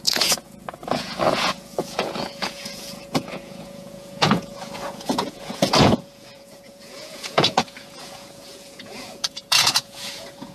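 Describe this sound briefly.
Cabin sound of a Vauxhall Astra VXR's 2.0-litre turbocharged four-cylinder through a de-cat, non-resonated 2.5-inch exhaust. The engine idles quietly with a faint steady whine, under scattered knocks and clicks.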